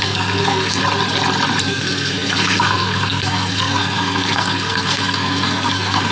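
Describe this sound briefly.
Bathroom sink tap running steadily, with small splashes of water as a face mask is rinsed off.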